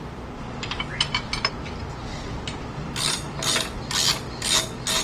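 Hand ratchet clicking in short strokes as screws are run in: a few light clicks about a second in, then about six strokes in the second half.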